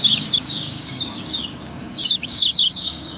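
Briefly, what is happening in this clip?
Caged kecial kuning (Lombok white-eyes) chirping together: a fast, continuous high chatter of many short calls overlapping without a break.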